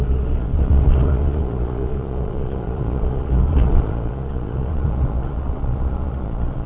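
Low, steady road and engine rumble heard inside a car's cabin as it pulls away and speeds up, with a light bump about a second in.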